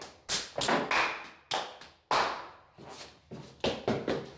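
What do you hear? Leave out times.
Two children's hands clapping and slapping together in a clapping-greeting routine.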